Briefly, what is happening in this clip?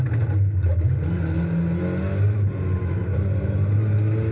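Rally car's engine at racing speed, heard from inside the cabin, revs climbing and dropping back again and again as it is driven hard through the stage.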